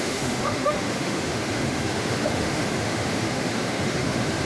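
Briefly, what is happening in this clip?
River water rushing over rocks, a steady, even noise.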